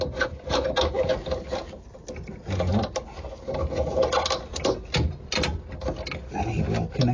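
Irregular clicks and knocks of metal parts being handled as the brass gas-pipe nut under a boiler gas valve is screwed up by hand.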